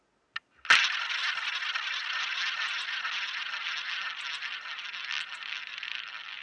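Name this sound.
roulette wheel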